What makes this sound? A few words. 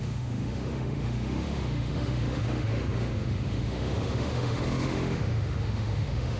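ATV engine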